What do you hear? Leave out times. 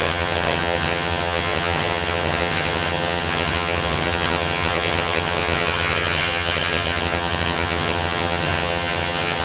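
Freight train cars (covered hoppers, tank cars, boxcars) rolling past on the rails with a steady, loud clatter of wheels on track.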